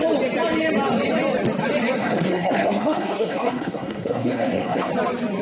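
Indistinct chatter of several people's voices, overlapping, with no clear words. Two short sharp knocks stand out, about a second in and again about a second later.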